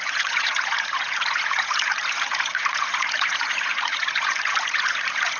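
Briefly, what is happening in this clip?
Gentle stream running with a steady trickling babble.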